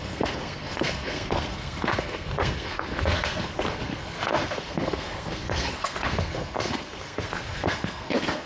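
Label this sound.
footsteps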